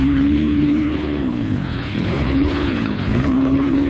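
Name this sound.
dirt bike engine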